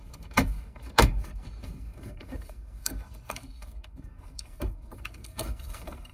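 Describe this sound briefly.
Plastic radio dash bezel of a Chevrolet Silverado being pulled off, its retaining clips letting go in several sharp snaps.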